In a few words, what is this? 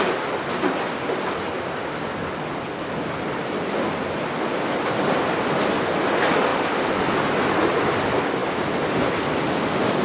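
waves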